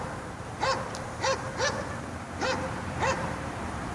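An animal calling: about six short calls, each rising and falling in pitch, at uneven gaps of a third to three quarters of a second.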